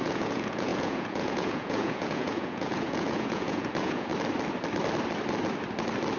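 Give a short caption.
Fireworks display.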